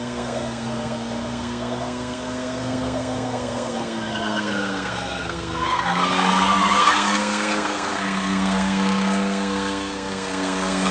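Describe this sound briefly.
Ford EL Falcon burnout car with its engine held at high revs while the rear tyres spin and squeal.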